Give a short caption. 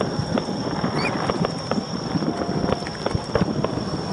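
Fireworks crackling and popping in a dense, irregular barrage of short cracks, with a steady high whine underneath.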